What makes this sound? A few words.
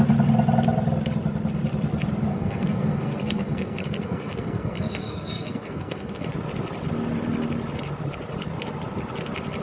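sandpaper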